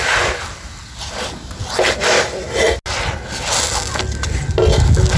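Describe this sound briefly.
Wooden spatula scraping and sliding under a börek on a metal sac griddle as it is lifted and turned.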